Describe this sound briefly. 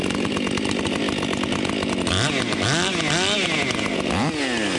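Two Stihl chainsaws with aftermarket mufflers, an MS 500i with a Barkbox exhaust and an MS 462 with a Buckshot exhaust, running at idle.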